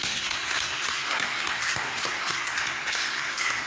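Audience applauding: many hands clapping at once, starting suddenly and dying away soon after, with a few single claps standing out near the start.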